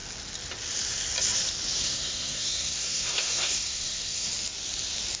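Beef burger patties sizzling on a hot cast-iron griddle plate as they are flipped, the sizzle swelling from about half a second in. A few light clicks of the metal spatula and tongs on the plate.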